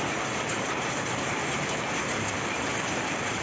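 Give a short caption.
Jacquard power looms running in a weaving shed: a loud, dense, unbroken clatter of many machines at once.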